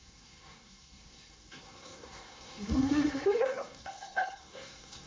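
A baby vocalizing in short, high, wavering sounds that rise in pitch, starting about halfway through.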